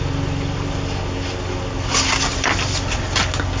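Cardstock paper tags being handled and shuffled by hand: a few short paper rustles and light taps about two seconds in and again near the end, over a steady low hum.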